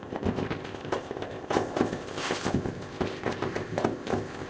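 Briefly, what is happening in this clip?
Many fireworks and firecrackers going off around a neighbourhood at once: a dense, continuous run of bangs and crackles.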